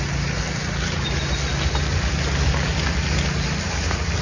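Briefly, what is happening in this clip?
Steady outdoor background noise with a low, even hum underneath, like distant engines, and a few faint ticks.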